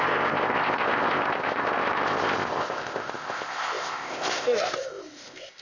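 Air rushing over the microphone during a tandem parachute canopy's final descent, fading out about two and a half seconds in. Near the end, voices calling out with falling pitch.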